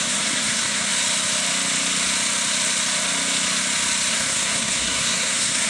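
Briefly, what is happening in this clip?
Small gasoline engine running steadily at an even speed.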